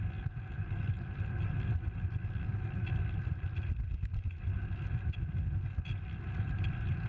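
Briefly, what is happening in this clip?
Wind rushing over the microphone of a camera mounted on a road bicycle at riding speed: a loud, steady low rumble with tyre and road noise.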